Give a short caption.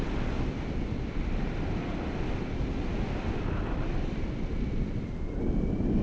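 Wind rushing over an action camera's microphone in flight under a tandem paraglider.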